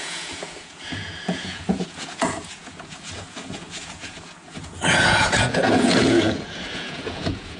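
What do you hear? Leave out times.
Multimeter continuity buzzer beeping as its probes touch the terminals of a compression driver.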